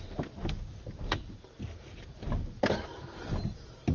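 Irregular clunks, clicks and creaks from a Nissan Sentra's steering wheel and column inside the cabin, as the locked wheel is worked free and turned by hand with the engine off.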